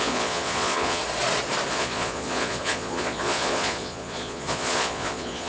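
Scattered clicks, knocks and rustling from kitchen things being handled during tidying, the sharpest knocks about half a second in and about four and a half seconds in.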